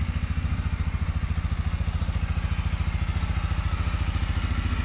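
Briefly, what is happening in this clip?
CFMoto CForce 600 ATV's single-cylinder engine idling steadily.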